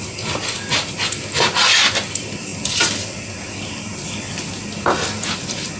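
Kitchen knife cutting raw salmon into strips on a cutting board: a few short knocks and scrapes, the loudest a longer scrape about one and a half seconds in and a sharp knock near the end.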